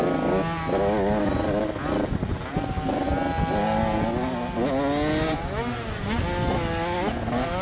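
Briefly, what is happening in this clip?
Dirt bike engine running under a rider, its pitch rising and falling with the throttle, over a steady rush of wind and riding noise.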